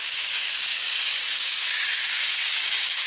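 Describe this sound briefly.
Chicken breast pieces frying in hot oil in a black skillet, a loud, steady sizzle.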